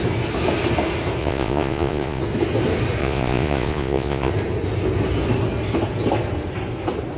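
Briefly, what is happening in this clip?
Freight train of covered hopper wagons rolling past close by.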